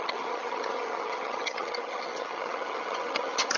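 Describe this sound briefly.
Steady mechanical hum of a commercial kitchen's extraction, with a few light clinks of a metal spoon against a steel pot.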